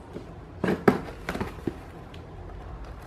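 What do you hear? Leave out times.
Fingernails picking at and peeling packing tape on a small cardboard box, with the box handled on a hard counter: a scattered series of short scratches, taps and crackles.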